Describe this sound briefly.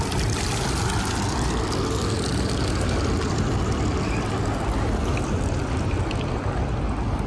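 Water running steadily from a push-button metal water spout and trickling into a brick-and-gravel garden bed.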